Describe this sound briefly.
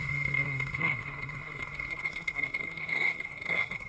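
Arctic Cat snowmobile engine running with the sled standing still.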